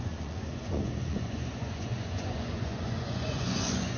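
Steady, loud rumble of a moving vehicle heard through an open window, with a few faint clicks. Near the end a road vehicle passes close the other way with a brief whoosh.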